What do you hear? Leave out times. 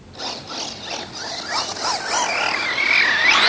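Axial Exo RC buggy's electric motor and drivetrain whining in bursts as the throttle is worked, the pitch swooping up and down.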